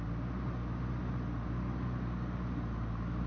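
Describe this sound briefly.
JCB 3DX backhoe loader's diesel engine running steadily as the front loader bucket pushes soil.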